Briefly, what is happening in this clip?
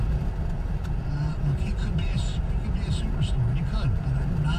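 Steady road and engine rumble inside a moving car's cabin at highway speed, with a voice talking over it on and off.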